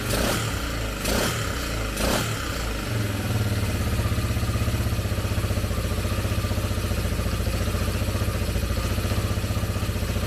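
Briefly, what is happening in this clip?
A freshly rebuilt Kawasaki Bayou ATV's single-cylinder four-stroke engine idles steadily on its first run after the rebuild.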